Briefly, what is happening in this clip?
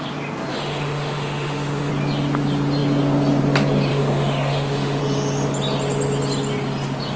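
Small songbirds chirping.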